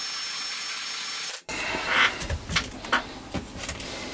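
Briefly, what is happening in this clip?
Cordless drill running briefly to widen a hole in a plastic transmitter case.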